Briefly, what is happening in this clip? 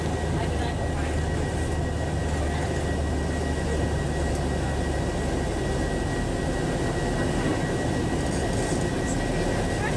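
Interior noise of a moving coach: steady diesel engine drone and road noise heard from inside the passenger cabin.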